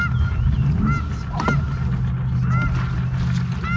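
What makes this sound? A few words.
goose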